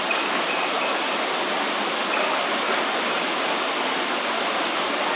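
Steady rush of running stream water.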